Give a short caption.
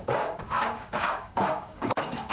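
Hand plastering tool scraping over wet cement render on a brick wall, in quick repeated strokes as the plaster is worked smooth along the corner.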